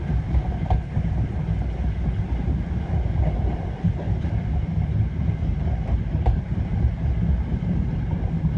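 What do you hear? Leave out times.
LMS brake van rolling along the track: a steady rumble of wheels on rail, with irregular clicks and knocks over the rail joints.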